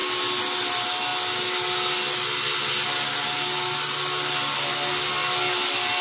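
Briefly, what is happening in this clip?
Micro electric RC helicopter's motor and rotor.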